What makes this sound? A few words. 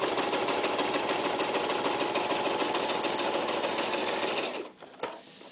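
sewing machine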